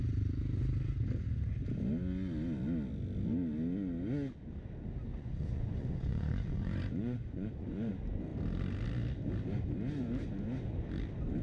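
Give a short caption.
KTM dirt bike engine revving.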